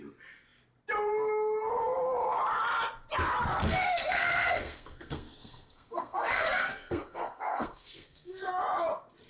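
A man's voice giving loud, wordless drawn-out howls and yells, distorted and close to the microphone, starting about half a second in.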